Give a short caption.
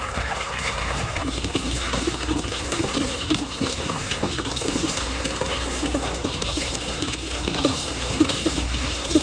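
Water trickling steadily from a hose pipe into a plastic container.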